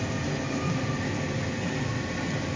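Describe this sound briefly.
Steady low mechanical hum of kitchen machinery running, with a few constant tones held throughout.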